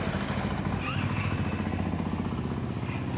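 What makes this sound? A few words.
engine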